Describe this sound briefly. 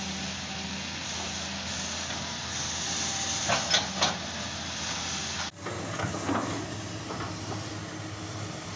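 Hydraulic excavator diesel engines running under working load. First a Hitachi Zaxis runs steadily with a couple of sharp metal clanks.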